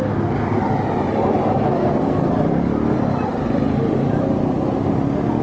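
Indistinct voices talking over a steady low engine hum.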